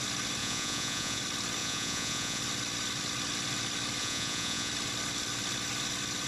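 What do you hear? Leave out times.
P-51 Mustang's Packard Merlin V-12 engine running at steady cruise power, heard from inside the cockpit as a constant drone with a high hiss over it.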